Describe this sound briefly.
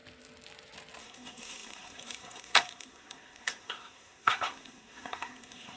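Steel spoon clinking now and then against a china bowl and the tawa as oil is put onto a cooking dosa: a few sharp clicks.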